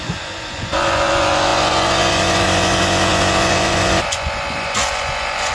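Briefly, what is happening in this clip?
Battery-powered air compressor of a CAT 1200A power station running steadily as it inflates a tire past 64 PSI, its motor straining and slow near the top of the fill.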